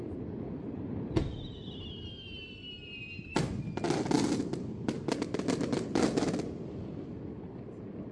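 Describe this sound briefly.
Daylight fireworks going off in repeated rounds, about four in all.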